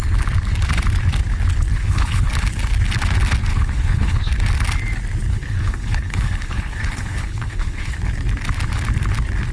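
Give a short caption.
Steady low rumble of wind buffeting the microphone while moving along a gravel trail, with scattered small clicks and crunches from the ground surface.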